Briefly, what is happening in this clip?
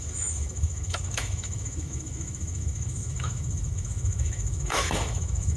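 A traditional bow being shot.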